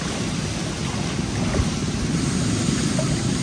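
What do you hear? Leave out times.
Swimming-pool water sloshing and lapping close to a phone held at the surface, over a steady low rush, as a swimmer moves through the water.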